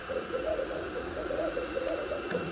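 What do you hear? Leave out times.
Sapphire Plus CoreXY 3D printer printing at speed: its stepper motors sing in quick runs of short notes that jump in pitch as the print head changes direction, over the steady hiss of its fans. A faint high whine comes and goes.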